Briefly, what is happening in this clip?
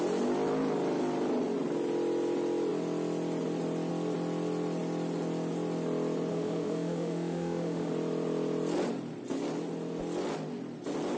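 Yamaha Vega's single-cylinder four-stroke engine in a Honda Win, catching at once and running on a freshly fitted PE26 carburettor that has not been tuned.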